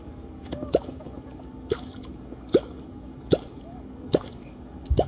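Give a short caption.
A wooden catfish clonk (vábnička) struck on the water surface to call catfish, giving deep hollow plops with a short falling tone.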